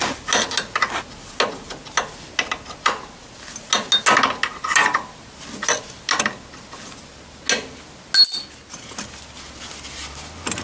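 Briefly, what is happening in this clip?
Irregular metallic clicks and knocks from gloved hands working at the mount of a steel swivel caster.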